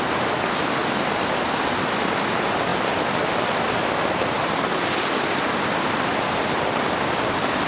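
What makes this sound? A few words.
wind noise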